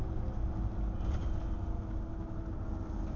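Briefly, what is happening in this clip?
Scania OmniCity double-decker bus's diesel engine and drivetrain heard from inside the passenger saloon: a steady low rumble and hum. A few faint, brief high tones come through a couple of times.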